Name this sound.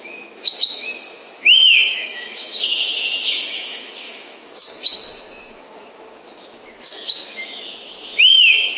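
bird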